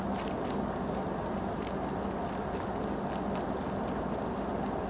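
A rabbit chewing kale: quick, crisp crunches, about three or four a second, over a steady low background hum.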